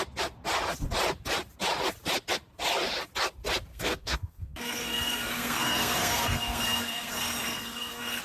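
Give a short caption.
Metal hand scraper scraping grass and soil off a concrete footpath edge, in quick repeated strokes and later in slower, quieter ones.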